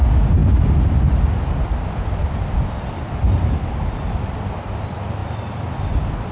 Pleasant Hill, MD, USA - Ququ